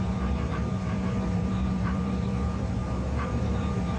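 Steady hum of a Bombardier CRJ1000 airliner cabin at the gate during boarding, the air-conditioning and aircraft systems running with a constant low drone.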